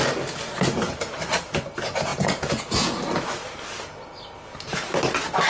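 Cardboard box being opened by hand: short scrapes, taps and knocks as the tear tab and lid are pulled up. Near the end, a louder, dense rustle of brown packing paper being handled.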